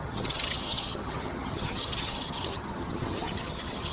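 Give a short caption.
Steady outdoor hiss of wind on the microphone over a lake.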